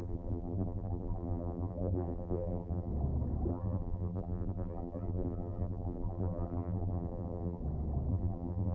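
Heavily muffled audio filtered to sound as if heard underwater: a steady low hum with short, wavering tones that glide up and down over it.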